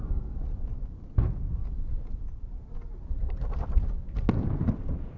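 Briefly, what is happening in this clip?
Aerial firework shells bursting.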